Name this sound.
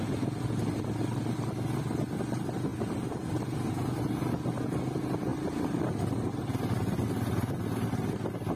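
motorcycle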